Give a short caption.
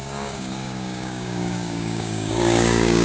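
Rusi KRY 200 dirt bike engine running and being ridden, revving up and easing off several times so its pitch rises and falls.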